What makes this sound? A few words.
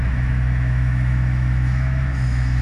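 excavator engine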